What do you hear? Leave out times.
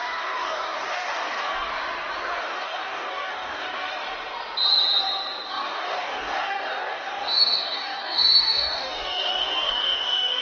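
Wrestling shoes squeaking on the mat: a dozen or so short, high squeaks in scattered pairs as the wrestlers scramble, with a few dull thumps of bodies on the mat. Voices echo in the large hall throughout.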